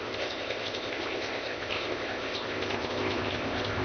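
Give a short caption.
Water trickling and circulating in a goldfish aquarium, a steady watery hiss over a steady low hum.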